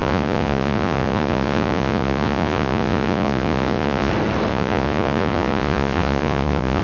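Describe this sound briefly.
Multirotor camera drone's electric motors and propellers running steadily, heard through its own onboard camera, with wind rushing over the microphone.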